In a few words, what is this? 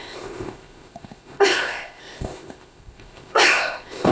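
breathing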